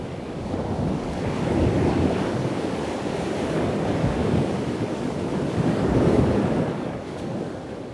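Ocean surf: waves washing in, swelling twice and then dying down.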